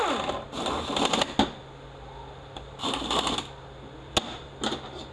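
Small handheld air tool running in three short bursts as it drives bolts into a transmission valve body, its motor whining down in pitch after the first. A few sharp clicks follow.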